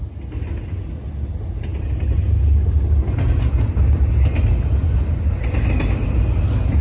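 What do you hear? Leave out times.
Norfolk Southern diesel freight locomotive's air horn sounding a crossing warning.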